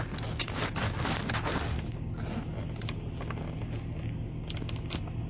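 Fingers rubbing on and clicking the plastic trim of a car's gear-selector console, with a scatter of small clicks over a low steady rumble.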